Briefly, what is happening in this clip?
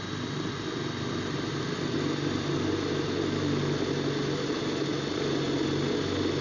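Power drill with a cone-shaped bit boring through a steel knife tang. After a short noise and a few clicks.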